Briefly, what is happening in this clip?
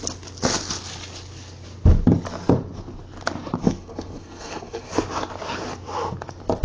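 Clear plastic shrink wrap being torn and peeled off a trading-card box, crinkling irregularly, with a few sharp knocks as the box is handled on the desk.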